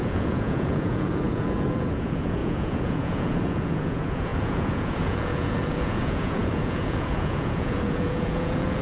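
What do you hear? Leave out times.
Yamaha XJ6 motorcycle's inline-four engine running at a steady speed while riding, under a loud, even rush of wind noise.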